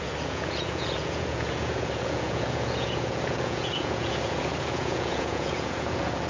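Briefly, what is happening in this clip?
Shore ambience fading in: the steady low hum of a boat engine running.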